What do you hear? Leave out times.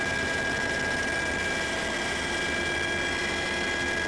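UH-60 Black Hawk helicopter in flight, heard from inside the cabin: a loud, steady rush of twin turboshaft engine and rotor noise with several high whining tones held throughout.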